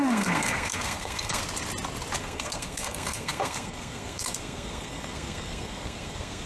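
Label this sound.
twigs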